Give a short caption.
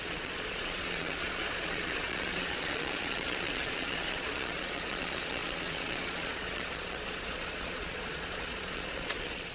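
2007 Chevy Silverado 2500HD's engine idling steadily, heard from inside the cab, with a few light clicks.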